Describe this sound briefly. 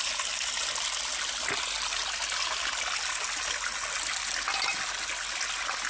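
Water trickling over rocks in a small rocky pool.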